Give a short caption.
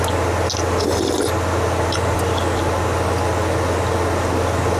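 Close-up eating sounds: slurping and chewing of cold jjamppong noodles and broth, in about five short bursts with a few sharp clicks between them. A steady low hum runs underneath.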